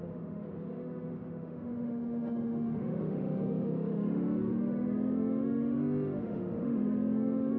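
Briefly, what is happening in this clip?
Suzuki V-Strom 800DE's parallel-twin engine and exhaust, heard from the rider's seat.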